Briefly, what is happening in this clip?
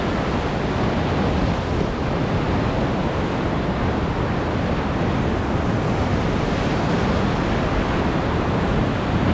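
Whitewater of a big river rapid rushing loudly and steadily around a raft riding through its breaking waves.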